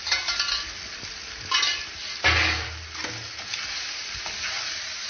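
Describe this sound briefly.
Metal spatula stirring boiled macaroni with onions and capsicum in a metal kadai over a steady sizzle of frying. Repeated scrapes and rattles against the pan.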